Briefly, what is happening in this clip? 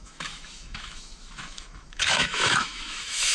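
A shovel scraping and scooping wet cement mortar out of a wheelbarrow and spreading it along a course of concrete blocks. It comes as a run of separate gritty scrapes, with several louder strokes spread through.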